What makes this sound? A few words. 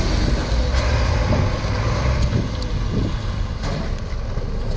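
truck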